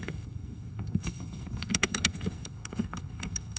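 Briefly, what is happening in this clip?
Ratchet clicking in several short bursts of quick metallic clicks as the 10 mm nut holding the gas pedal assembly is undone.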